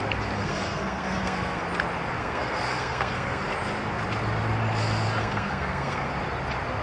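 Steady outdoor city background: a low traffic rumble that swells and fades, loudest about four and a half seconds in, with a few faint clicks.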